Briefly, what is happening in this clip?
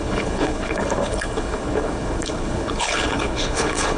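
Close-up chewing of a bite of crunchy Korean-style corn dog with a coating of panko crumbs and fry chunks: a run of soft crunches and mouth clicks.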